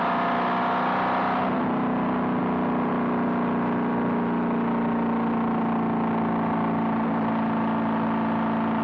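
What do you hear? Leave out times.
Honda Valkyrie's flat-six engine running steadily through Cobra six-into-six exhaust pipes, cruising at an even pace.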